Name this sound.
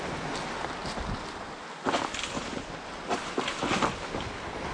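coconut palm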